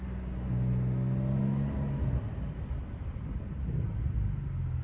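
Porsche 911 flat-six engine heard from inside the cabin while driving. Its note holds steady, breaks off about two seconds in, and settles to a lower steady hum near the end.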